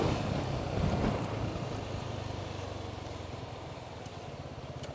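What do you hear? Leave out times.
Yamaha motor scooter's engine running at low speed under the rider, rising and easing with the throttle.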